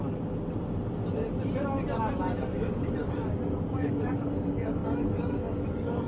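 Steady engine and road noise inside a moving vehicle's cabin, with people's voices talking over it.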